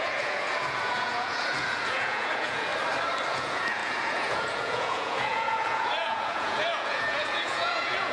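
Futsal game sounds in an echoing sports hall: players and spectators calling out over one another, with the ball bouncing and being kicked on the court.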